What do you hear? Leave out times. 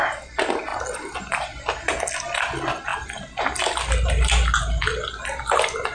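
A man eating chicken noodles with his fingers from a steel plate: chewing and wet mouth smacks, with scattered short clicks.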